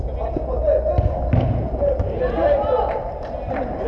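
A football kicked twice in quick succession, two sharp thuds about a second in, amid players' shouts and calls.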